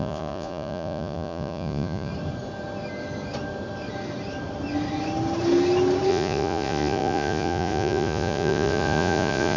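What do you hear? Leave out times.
Sydney Trains Tangara double-deck electric train pulling out and gathering speed.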